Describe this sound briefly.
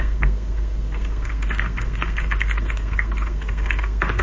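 Savio Tempest RX mechanical keyboard with clicky blue switches being typed on fast. A couple of single key presses come first.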